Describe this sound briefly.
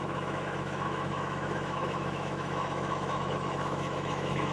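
An engine running steadily, a low even hum.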